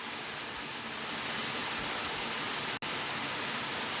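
Steady hiss of background noise with no speech, cutting out for an instant about three seconds in.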